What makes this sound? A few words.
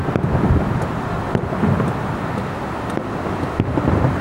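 fireworks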